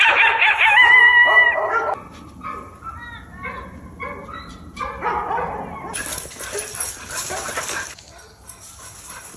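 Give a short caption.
Coyote barking and yipping, with a few drawn-out high howling notes.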